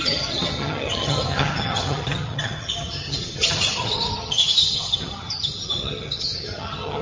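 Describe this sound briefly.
A basketball being dribbled on a hardwood gym floor during play, with many short sharp bounces. Indistinct voices of players and spectators echo in a large gymnasium.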